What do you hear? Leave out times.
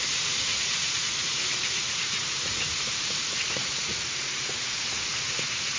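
Chicken pieces sizzling steadily as they fry in a pan on a gas hob.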